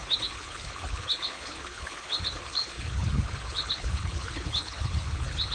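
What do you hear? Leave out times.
A small burn running over stones, a steady trickling hiss.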